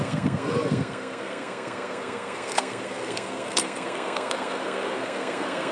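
Steady rush of shallow river water flowing over the riffle. Two short sharp ticks come about two and a half and three and a half seconds in.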